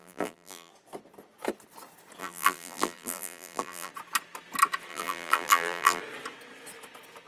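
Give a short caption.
Irregular plastic clicks, knocks and scraping as a new EVAP charcoal canister is pushed and worked into its mount under the car by hand.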